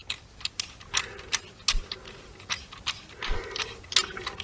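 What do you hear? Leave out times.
Irregular small clicks and taps of a wall light switch and its wires being handled as the switch is disconnected, with a few louder rattles among them.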